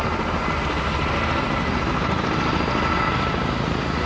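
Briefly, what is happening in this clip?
Firefighting helicopter flying over, its rotor and engine running steadily.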